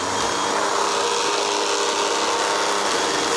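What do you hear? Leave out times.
Hoover WindTunnel upright vacuum cleaner running with a steady motor hum and high whine, its brushroll sucking up a pile of lint and dirt from carpet.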